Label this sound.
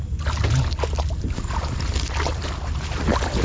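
water splashing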